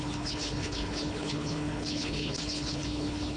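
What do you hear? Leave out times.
Small birds chirping in quick runs over a steady low hum.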